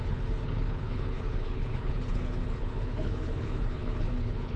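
John Deere tractor's diesel engine running steadily under load while pulling a plough through the soil.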